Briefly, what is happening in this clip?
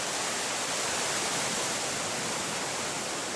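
Ocean surf rushing steadily.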